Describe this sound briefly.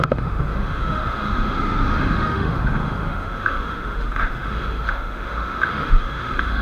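Motorcycle engine running as the bike rides along a street, with a steady whine over a low rumble that gets gradually quieter as it slows.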